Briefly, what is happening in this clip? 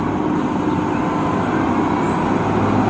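Heavy diesel trucks in a slow convoy.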